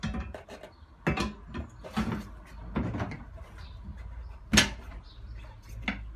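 Manual tire changer in use: irregular knocks and clunks of its metal bars as the tire bead is levered up and off an alloy rim, the sharpest about four and a half seconds in.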